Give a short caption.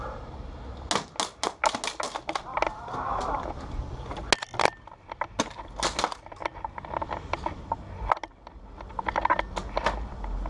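Airsoft guns firing: irregular runs of sharp clicks and snaps, some in quick strings, others single.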